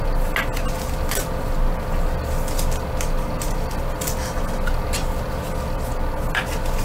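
Baseball trading cards being handled and set down on a table: a handful of faint, sharp clicks and taps spread over the seconds, over a steady faint hum.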